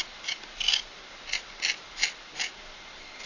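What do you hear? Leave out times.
Many irregular sharp clicks and taps, some in quick runs, over a steady high-pitched drone.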